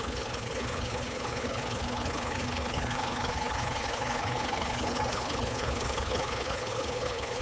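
Honda DOHC VTEC four-cylinder engine of a 1999 Accord SiR wagon idling steadily, heard close up with the hood open.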